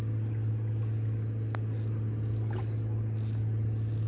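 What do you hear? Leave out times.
Boat engine running steadily at idle: a continuous low drone with a few faint clicks over it.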